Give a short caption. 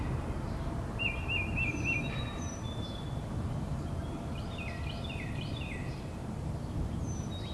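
Outdoor ambience of songbirds.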